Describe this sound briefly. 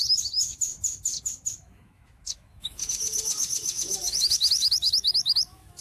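Bird-lure recording of minivet and velvet-fronted nuthatch calls.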